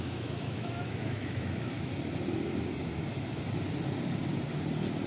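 Heavy truck engine running at low speed as the truck rolls closer, a steady low rumble that grows slightly louder near the end.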